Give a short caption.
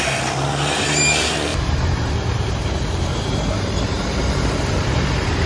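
A boat's engine running with a steady low rumble, mixed with the wash of river water.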